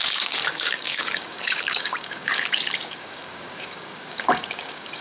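Chicken broth pouring from a plastic measuring cup into a skillet of sauce, splashing and trickling, then tapering off a little past halfway.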